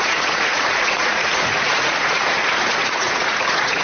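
Studio audience applauding: many people clapping together in a steady, dense patter.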